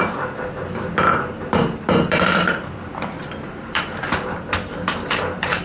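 Hand hammer striking glowing iron bars on a steel anvil during a forge weld. A few sharp blows with a brief metallic ring come a second or two in, then lighter, even taps about three a second.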